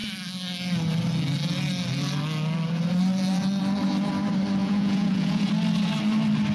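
Engines of several under-1600 cc autocross race cars running hard on a dirt track, with a steady drone and notes that rise and fall as the drivers rev and ease off. The sound dips briefly about half a second in, then picks up again.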